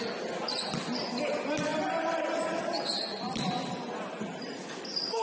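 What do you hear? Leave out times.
Basketball bouncing on a hardwood gym floor, the bounces echoing through a large hall, with sneakers squeaking and players calling out.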